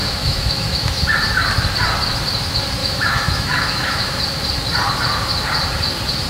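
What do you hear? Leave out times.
Woodland ambience: a steady, high, pulsing insect drone.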